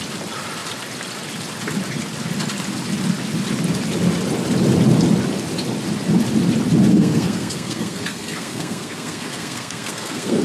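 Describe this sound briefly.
Thunderstorm: steady rain falling, with several long rolls of thunder rumbling low and fading.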